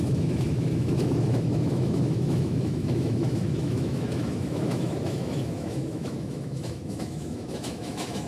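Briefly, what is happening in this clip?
Passenger train running, heard from beside the moving carriages: a heavy, steady rumble of wheels on track.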